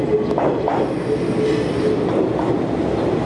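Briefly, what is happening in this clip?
Diesel railcar arriving at a station.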